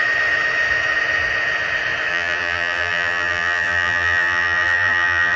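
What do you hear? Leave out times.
HO scale model freight cars' metal wheels rolling along the track close by.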